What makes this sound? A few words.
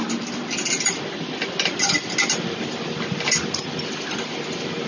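bolts and wrench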